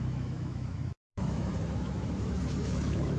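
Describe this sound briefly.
Steady low rumble of a running vehicle engine under a wash of outdoor noise.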